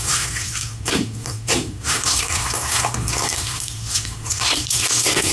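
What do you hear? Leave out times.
A large mass of glossy slime with foam beads being squeezed and stretched by hand, giving sticky squelches and crackly pops in irregular clusters.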